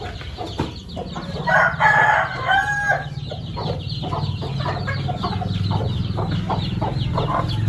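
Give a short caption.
A flock of Kadaknath and Aseel country chickens with many chicks: the chicks peep constantly in a dense chorus of short high chirps while hens cluck.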